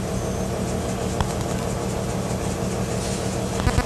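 Steady low kitchen hum with one light tap about one and a half seconds in, then a quick run of sharp clicks near the end as something knocks against the sauce pan at the stove.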